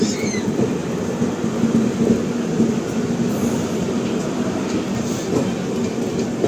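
Air-conditioned chair-car coaches of the Kanpur–New Delhi Shatabdi Express rolling past close by: a steady rumble of steel wheels on the rails with a low hum and a few clicks over the rail joints.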